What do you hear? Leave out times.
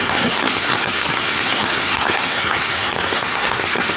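Steady rain falling, a dense patter of many sharp drops.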